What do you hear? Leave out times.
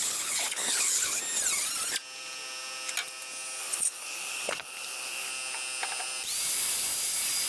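Grinder cutting discs cutting into sheet-steel bodywork, the disc screeching at a high wavering pitch in several long bursts.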